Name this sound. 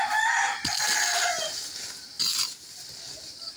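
hoe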